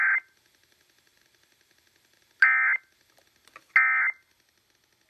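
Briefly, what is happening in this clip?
Emergency Alert System data tones for a Required Weekly Test, played through a radio's speaker.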